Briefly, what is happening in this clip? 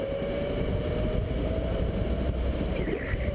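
Electric go-kart motor whining, its pitch climbing slowly as the kart gathers speed and dropping back again and again, over a steady low rumble.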